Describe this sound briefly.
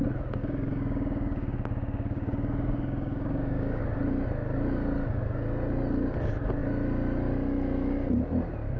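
Fuel-injected dirt bike's engine running at low trail speed, the throttle opening and closing so the pitch rises and falls.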